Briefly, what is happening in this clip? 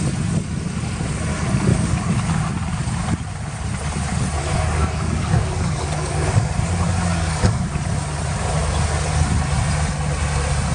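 Heavy diesel earthmoving machines running steadily under load, a dump truck and a bulldozer working.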